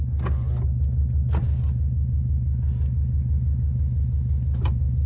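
2004 Subaru WRX's turbocharged 2.0-litre flat-four engine idling steadily, heard from inside the cabin as a low, evenly pulsing rumble.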